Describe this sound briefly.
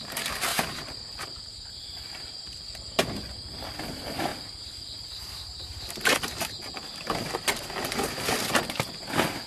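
Steady high-pitched chirring of insects.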